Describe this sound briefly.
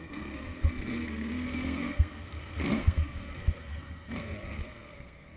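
Motocross bike engine being ridden hard, its pitch rising and falling over and over as the throttle opens and closes, with occasional sharp knocks and rattles.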